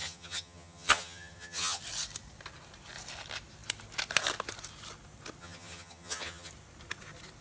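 Small cardboard parts box being pried and torn open with a screwdriver: irregular crinkling and tearing with sharp clicks, the sharpest a little over half a second in.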